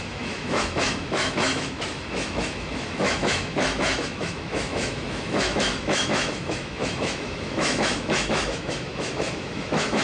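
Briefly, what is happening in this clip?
Flatcar wheels of a rail-carrying freight train clattering over rail joints in regular clusters of clicks, over the steady drone of two DD51 diesel-hydraulic locomotives pulling the load.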